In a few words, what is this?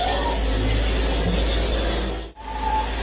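spray gun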